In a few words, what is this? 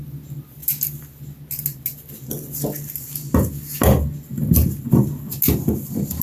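metal parts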